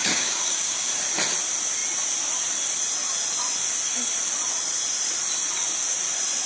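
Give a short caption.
Tropical forest insect chorus: a steady, high-pitched drone.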